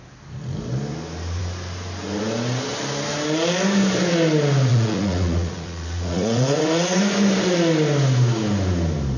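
Suzuki Swift engine idling, then revved up and let fall twice through an aftermarket NDK DK-01 V2 stainless-steel muffler, with stock header and resonator, giving a dry exhaust note.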